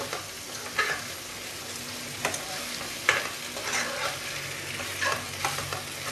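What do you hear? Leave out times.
Glass noodles and cucumber and carrot strips sizzling in a hot wok while a metal spatula stirs and tosses them.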